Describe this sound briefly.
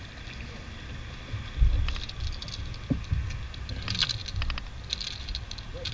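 Short bursts of rapid, even clicking, about seven of them, over low thumps and rumble.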